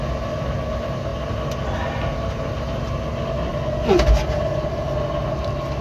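Steady mechanical hum, with one short knock about four seconds in.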